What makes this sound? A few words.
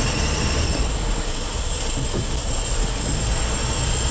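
fishing reel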